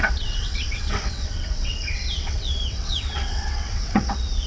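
Birds chirping in a run of short, falling calls through the first three and a half seconds, over a steady high hiss. Two brief knocks come near the start and about four seconds in.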